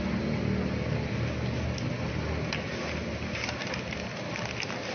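Busy background noise with a low steady engine-like hum, and stiff paper crinkling from about three and a half seconds in as a food wrapper is folded around sticky rice and fried pork.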